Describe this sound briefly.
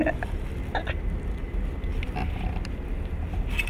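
Cavalier King Charles spaniel puppies making a few short squeaks and grunts over a steady low rumble.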